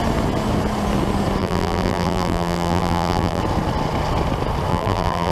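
Turbocharged Suzuki Hayabusa motorcycle engine running under heavy wind rush at very high speed, its pitch sinking slowly as the bike slows down, then stepping up abruptly near the end.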